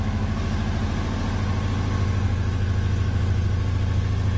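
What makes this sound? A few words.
motorcycle engine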